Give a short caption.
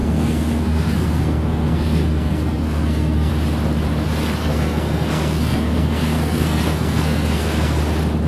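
Motorboat engine running steadily under way, a constant low hum, with wind buffeting the microphone and water rushing and splashing past the hull.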